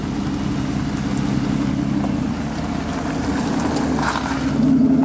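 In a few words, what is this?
car engine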